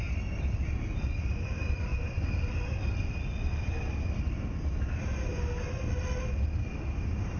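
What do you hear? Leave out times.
BNSF diesel locomotive leading an intermodal freight train as it approaches: a steady heavy rumble with a thin, high squeal held over it.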